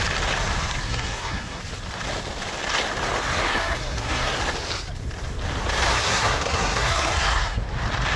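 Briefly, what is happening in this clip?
Wind buffeting the camera microphone of a skier going downhill, a heavy low rumble, with the skis hissing and scraping over chopped-up groomed snow, swelling and fading with each turn.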